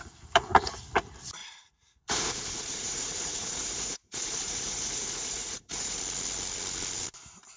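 Cordless half-inch impact driver with a 22 mm high-mass impact socket hammering on a crankshaft pulley bolt in three runs of about one and a half to two seconds each; the bolt does not come loose. A few knocks come first as the socket goes onto the bolt.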